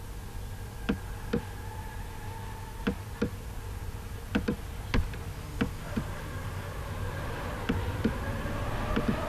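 Computer mouse clicking: about a dozen sharp clicks, some in quick pairs, over a steady low hum.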